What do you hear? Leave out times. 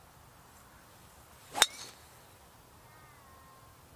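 A golf driver strikes a teed ball.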